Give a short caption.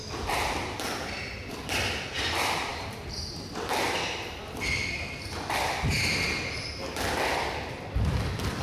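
Squash rally.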